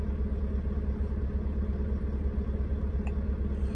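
Semi truck's diesel engine idling, heard inside the cab as a steady low rumble, with one faint click about three seconds in.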